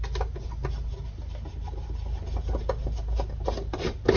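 Precision screwdriver backing screws out of a Dash 3000 patient monitor's metal chassis: light scratchy clicks and rubs of the bit in the screw heads and fingers on the metal, with the loudest click a little past four seconds in.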